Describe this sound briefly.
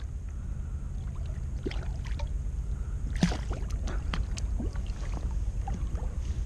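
Low, steady rumble of wind and water around a fishing kayak, with scattered small splashes and knocks of gear.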